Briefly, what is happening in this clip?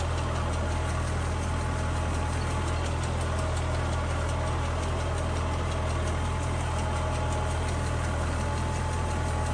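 Tractor engine running steadily as it drives through the rows, with the PTO-driven airblast sprayer's fan running behind it: a constant deep drone with a few held higher tones that never changes.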